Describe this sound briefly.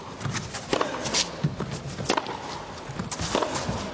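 Tennis rally on a carpet court.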